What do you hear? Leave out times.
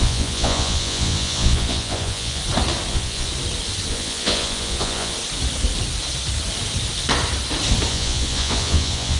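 Scattered sharp slaps and thuds of gloved punches and shin-guarded kicks landing during sparring, about half a dozen spread irregularly, over a steady low rumble and hiss.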